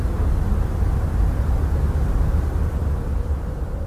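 A low, steady rumble with a faint steady hum held above it. It eases off slightly near the end.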